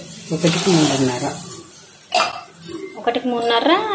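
A woman's voice talking in a small room, with one sharp click a little past the middle.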